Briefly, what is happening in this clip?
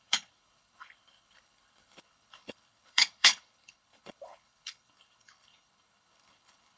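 A metal spoon clinking against a ceramic plate a few times.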